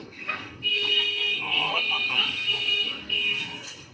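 A steady, high-pitched buzzing tone starts abruptly about a second in, holds for nearly three seconds with one brief dip, and then stops.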